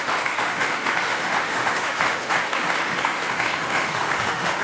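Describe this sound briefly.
Audience applause, breaking out at once out of silence and going on steadily as a dense patter of clapping.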